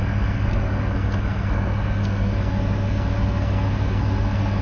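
Steady low drone of a car ferry's engines, heard from the open car deck, with a few faint ticks.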